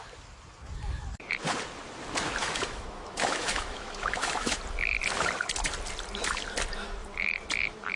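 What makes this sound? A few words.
frogs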